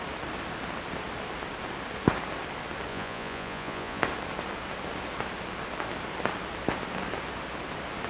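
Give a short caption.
Steady hiss with scattered clicks and pops, the surface noise of an old film soundtrack with no recorded sound on it.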